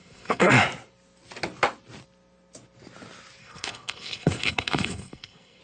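A lapel microphone being handled against a shirt: scratchy rustling and small knocks, densest in the second half. Near the start there is a short breathy voice sound with falling pitch, like a sigh.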